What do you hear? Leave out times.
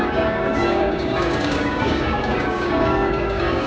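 A ring of eight church bells, cast in 1878 by John Warner and Sons, being change rung by hand, heard from the ringing chamber below: a steady, even succession of strikes.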